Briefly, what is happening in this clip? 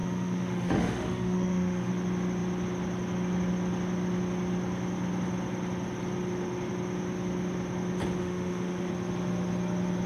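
Garbage truck with a McNeilus rear-loader body.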